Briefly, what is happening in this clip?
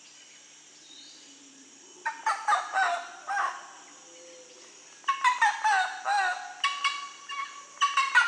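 Buff-necked ibises calling.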